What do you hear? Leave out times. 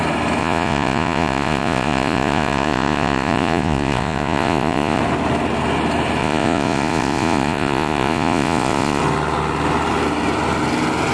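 Mahindra 605 Arjun Novo 4WD tractor's four-cylinder diesel engine running hard and steady while hauling a loaded soil trailer, its rear tyres digging into the dirt.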